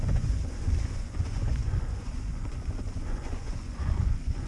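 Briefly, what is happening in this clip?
Wind buffeting the microphone of a camera on a mountain bike being ridden down a trail, mixed with a low rumble from the tyres and the rough ground.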